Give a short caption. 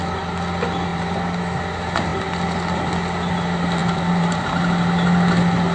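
A truck engine running with a steady low hum that grows steadily louder.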